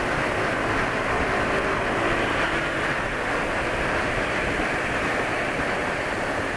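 Steady riding noise of a motorbike underway: engine drone mixed with the rush of wind and road noise, even throughout.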